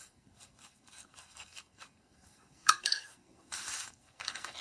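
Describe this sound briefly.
Intermittent rustling and scratching of dry papers being handled on a worktable, with a few short sharp clicks and taps as tools are picked up and set down.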